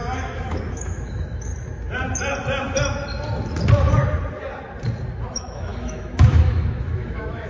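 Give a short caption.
Basketball game sounds on a hardwood gym floor: a ball bouncing in low thumps.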